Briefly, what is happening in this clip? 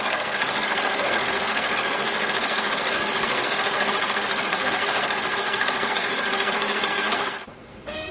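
Multi-needle embroidery machine running steadily as it stitches lettering into a hooped shirt.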